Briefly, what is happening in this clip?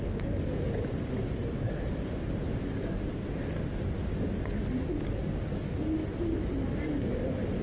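Steady low outdoor rumble with faint voices in the background now and then.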